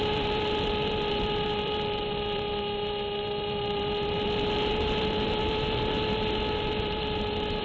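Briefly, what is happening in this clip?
Motor and propeller of a Versa RC plane, heard from a camera on board over wind rush.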